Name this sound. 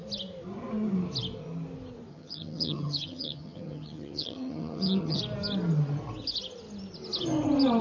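animal calls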